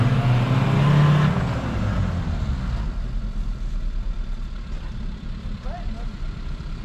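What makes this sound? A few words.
car engine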